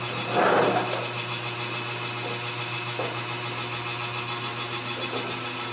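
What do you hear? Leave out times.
Scattered knocks and clicks of a plastic toy car being handled on a tile floor.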